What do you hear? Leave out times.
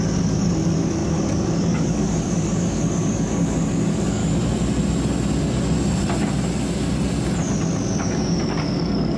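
JCB 3DX backhoe loader's diesel engine running steadily.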